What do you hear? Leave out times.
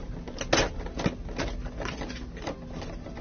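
Cardboard box being opened by hand, its top flap pulled up: an irregular string of sharp clicks and crackles from the packaging.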